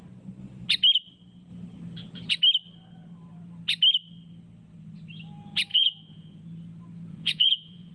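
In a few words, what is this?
bulbul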